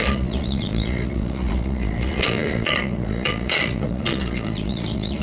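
A four-way cross lug wrench on a wheel's lug nuts during a final tightening pass: about five separate metallic clicks in the second half as the wrench is fitted and turned, over a low steady hum.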